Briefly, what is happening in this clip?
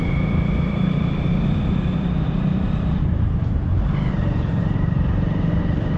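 Moving motor vehicle's engine and road noise, steady, with a whine that climbs slowly in pitch.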